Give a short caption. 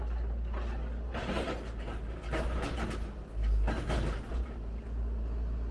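Hyundai R170W wheel excavator's diesel engine running with a steady low rumble, with repeated bursts of clatter and scraping as the bucket digs into the soil.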